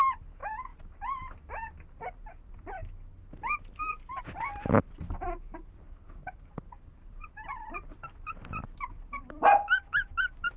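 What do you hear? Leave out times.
A litter of Shih Tzu puppies whining and yipping, many short high calls overlapping, with a few sharp knocks in between.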